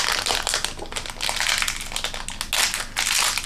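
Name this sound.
packaging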